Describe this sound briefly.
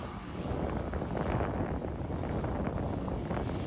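Pickup truck engine revving hard as its wheels spin in deep mud, the pitch climbing and falling again and again over churning tyre noise.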